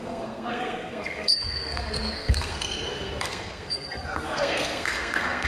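Badminton rackets striking a shuttlecock in a doubles rally: sharp hits about a second apart, with sneakers squeaking briefly on the wooden court floor between them. Voices echo around the hall.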